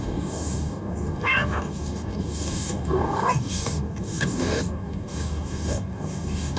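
Domestic cat giving a few short meows, roughly a second or two apart, the last one faint. A brief, louder burst of noise comes near the end.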